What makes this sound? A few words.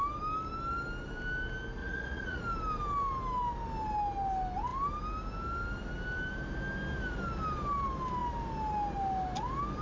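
siren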